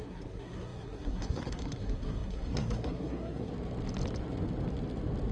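Car driving on a wet road, heard from inside: a steady low rumble of engine and tyres, with short hissing bursts about one and a half, two and a half and four seconds in.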